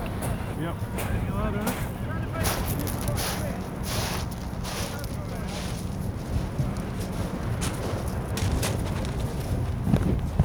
Refugees picked-up by the Dungeness Lifeboat come ashore, WXGH+QR Romney Marsh, UK - Refugees picked-up by the Dungeness Lifeboat come ashore
Increasing numbers of refugees are being trafficked across the Chanel from France during 2021. Their boats are often inadequate and dangerous and they are picked-up at sea by UK lifeboats. This is recording of the end of one such rescue. At around 1min40 the life boat engine is heard speeding towards the shore to rocket out of the water onto the shingle bank with an intense hiss of stones. It is brief and spectacular. From there it is hauled up by machines. The refugees, including several children, are met by police and immigration officials and walk up the beach to the lifeboat station. A pregnant woman is carried on a stretcher.